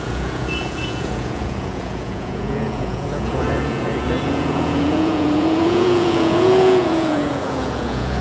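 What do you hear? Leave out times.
Slow, congested road traffic: cars, trucks and scooters running past, with car horns sounding now and then.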